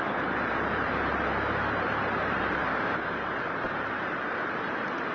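Fast-flowing floodwater rushing in a loud, steady torrent, with a low rumble under it that drops away about halfway through.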